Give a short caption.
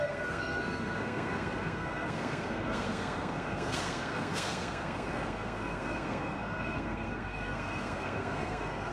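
Union Pacific intermodal freight cars rolling past in a steady, continuous rumble of wheels on rail, with irregular clicks and clanks from the wheels and couplings. A faint, steady high-pitched squeal from the wheels runs through it.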